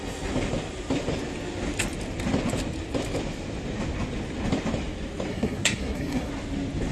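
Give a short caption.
MI79 electric multiple unit running on the track.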